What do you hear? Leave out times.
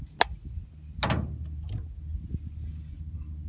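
Handling noises on a boat deck: a few sharp clicks and knocks and short rustling bursts over a steady low hum.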